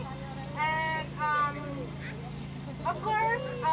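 A woman's voice through a handheld megaphone, speaking in short phrases, over a steady low hum.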